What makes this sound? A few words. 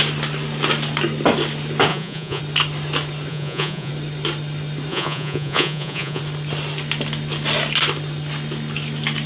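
chip chewing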